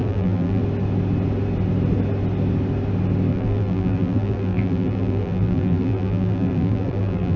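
Room tone: a steady low hum with faint hiss, unchanging throughout, with no distinct handling sounds.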